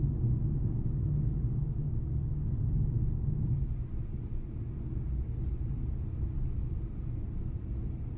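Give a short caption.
Steady low rumble of a car driving on a highway: engine and tyre noise heard from the moving car.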